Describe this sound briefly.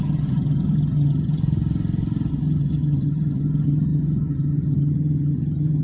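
Kohler K91 single-cylinder engine on a Wheel Horse RJ35 garden tractor, running just after starting.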